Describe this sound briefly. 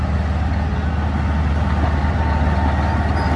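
Diesel engine of an earthmoving machine running steadily with a deep hum, its note shifting slightly a couple of times.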